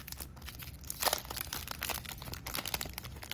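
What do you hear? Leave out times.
Waxed paper wrapper of a 1993 Topps baseball card pack being crinkled and torn open by hand.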